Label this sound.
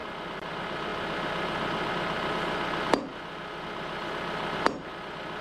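sledgehammer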